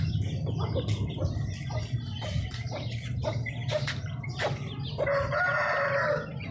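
Chickens clucking in short calls, then a rooster crows once, for about a second, about five seconds in. The crow is the loudest sound.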